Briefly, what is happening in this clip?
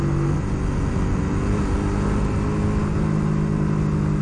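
Motorbike engine running while riding.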